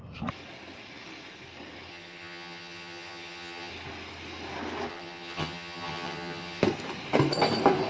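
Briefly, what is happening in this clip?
BMX bikes rolling and clattering on concrete, with sharp knocks and indistinct voices.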